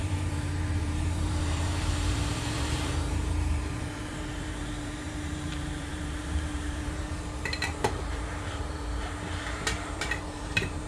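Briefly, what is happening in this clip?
Hot air rework station blowing on a laptop motherboard to desolder a small component.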